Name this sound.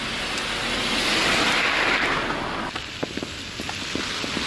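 car tyres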